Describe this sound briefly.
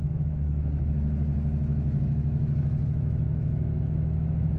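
Diesel engines of a KiHa 85 diesel railcar running under power, heard inside the passenger car as a steady low drone.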